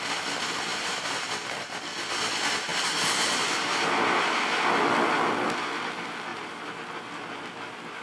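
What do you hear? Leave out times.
Black Cat 1.21 Gigawatts 200-gram fountain firework spraying sparks: a steady hiss laced with crackling pops.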